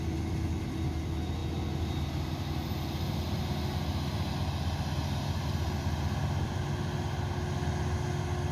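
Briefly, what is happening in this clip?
Claas Jaguar 980 forage harvester chopping maize, with a Fendt 936 tractor and its Claas Cargos wagon running alongside.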